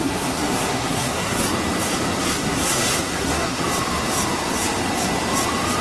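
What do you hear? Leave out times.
Graphite pencil scratching on paper in short repeated strokes as a circle is drawn. A siren wails slowly up and down in the background.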